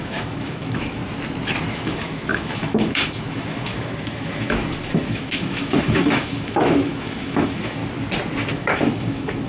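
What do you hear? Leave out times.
Pastry dough being mixed and kneaded by hand in a wooden dough bowl.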